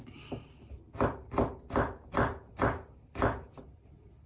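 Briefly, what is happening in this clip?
Kitchen knife chopping a garlic clove on a wooden cutting board.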